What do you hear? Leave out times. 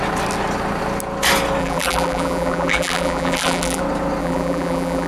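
A vehicle engine running steadily.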